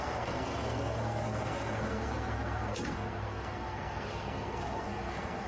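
A jacked-up trailer wheel spinning freely on its hub gives a steady low rumble. A sharp click comes a little over two and a half seconds in, and the rumble dies away soon after as the electric brakes, energised by the pulled breakaway pin, stop the wheel.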